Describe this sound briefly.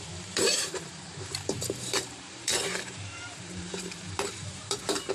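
Metal spatula scraping and knocking against a metal wok while pork hock pieces are stirred and sautéed, with a light sizzle underneath.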